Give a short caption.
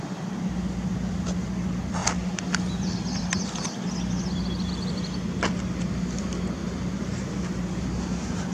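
An engine running with a steady low hum.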